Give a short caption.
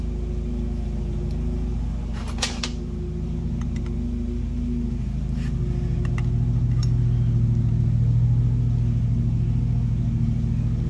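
A steady low mechanical hum of running machinery, with a few light metallic clicks as a dial bore gauge and micrometer are handled.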